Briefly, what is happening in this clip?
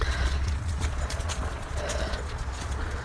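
Footsteps on a leaf-strewn tarmac path: a faint run of light, irregular taps over a low steady rumble.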